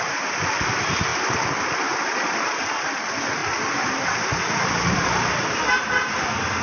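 Steady din of road traffic mixed with crowd noise, with a short high horn toot about six seconds in.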